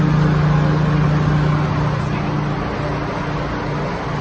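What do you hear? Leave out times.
Interior engine and road noise of a 1957 GMC transit bus under way: a steady low engine hum over road rumble.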